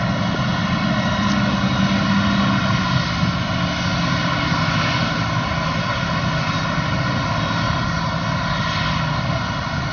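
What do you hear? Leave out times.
Diesel engines of a John Deere tractor and a combine harvester running together in a steady drone while the combine unloads grain on the go into the tractor's grain cart.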